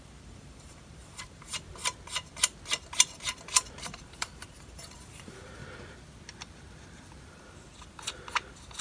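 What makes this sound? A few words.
lamp mount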